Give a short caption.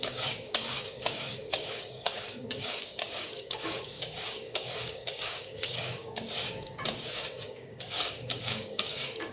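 Julienne peeler scraping down a raw carrot in quick, repeated rasping strokes, cutting it into thin strips, with a few brief pauses.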